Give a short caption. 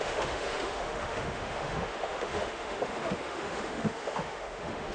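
River rapids rushing and churning around a canoe running whitewater, a steady noise of fast water with a few short, sharp knocks scattered through it.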